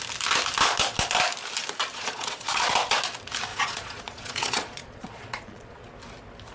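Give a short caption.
Bubble wrap and plastic packaging crinkling and rustling as it is handled and pulled out of a cardboard box.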